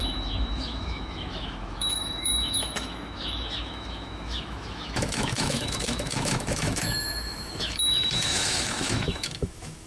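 Wind chime ringing: scattered strikes with long steady ringing tones at first, then a denser flurry of strikes from about five seconds in that dies away near the end.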